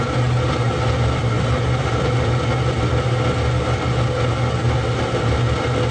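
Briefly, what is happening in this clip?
Super 8 film projector running: a steady mechanical whirr and hum.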